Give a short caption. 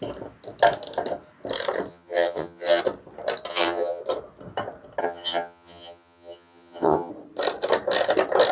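Hand ratchet clicking in quick runs as bolts are tightened on a steel air-cleaner band clamp and bracket, in two bursts with a pause between.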